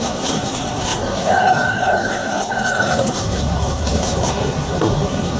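A rooster crowing once, faintly, for about two seconds, its pitch rising at the start and dropping away at the end. Faint paper rustling and small clicks from handling cut magazine pieces run underneath.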